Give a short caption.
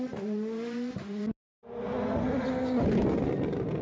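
Ford Fiesta WRC rally car's turbocharged 1.6-litre four-cylinder engine revving hard and dropping repeatedly through gear changes and downshifts in the bends.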